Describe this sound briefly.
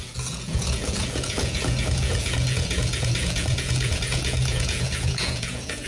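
Eggs and sugar being beaten in a bowl, the utensil making a rapid, continuous clicking against the bowl. A steady low hum runs underneath.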